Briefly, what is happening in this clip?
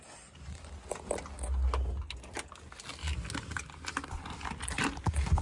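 Clicks, knocks and rustling from handling and moving about inside a small wooden hunting blind.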